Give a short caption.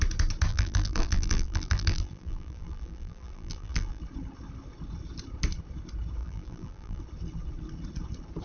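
Computer keyboard keys clicking in irregular runs of taps as an on-screen menu is stepped through.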